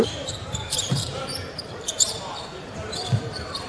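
Live basketball game sound from the court: a basketball dribbled on hardwood, with a few thuds, short high sneaker squeaks and a steady arena crowd murmur.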